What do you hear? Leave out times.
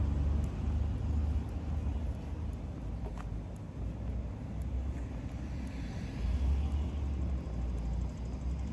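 Street sound outdoors: road traffic going by, with wind rumbling on the microphone.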